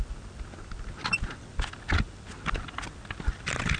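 Scattered light clicks and scrapes of small hand tools on a used electrolytic capacitor's wire legs as they are cleaned up for soldering. One sharper click with a brief ring comes about a second in, and a cluster of clicks comes near the end.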